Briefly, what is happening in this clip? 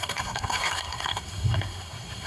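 Plastic toy car body and chassis being handled and pressed together by hand.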